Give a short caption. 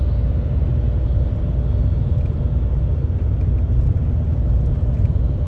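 Steady low rumble of a road vehicle driving, heard from inside its cabin, with a faint steady hum above the road noise.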